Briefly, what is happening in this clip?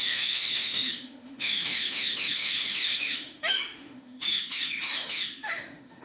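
Alexandrine parakeets squawking: long runs of rapid, harsh, repeated calls, broken by a few short pauses. A few faint rising whistles sound in between.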